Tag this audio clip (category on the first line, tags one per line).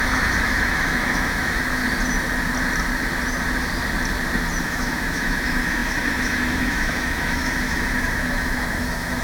Soundscapes > Nature
field-recording
nature
data-to-sound
artistic-intervention
raspberry-pi
natural-soundscape
sound-installation
modified-soundscape
phenological-recording
Dendrophone
alice-holt-forest
soundscape
weather-data